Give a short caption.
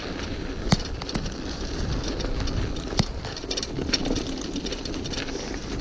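Mountain bike rolling along a snowy, frozen dirt trail: steady tyre and riding noise with a low rumble, broken by scattered sharp clicks and knocks as the bike rattles over bumps.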